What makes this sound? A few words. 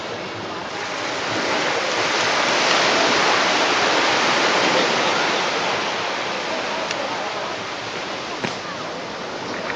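ocean waves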